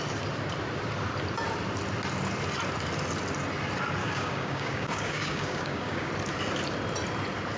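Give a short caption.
Full-cream milk pouring from a steel pan into a steel pot of rice, a steady splashing pour, with a few light metal clinks of pan or spoon against the pot.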